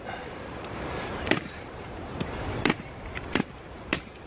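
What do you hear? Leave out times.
Small hatchet chopping into a branch: five sharp blade strikes into the wood, unevenly spaced, the last three coming quicker.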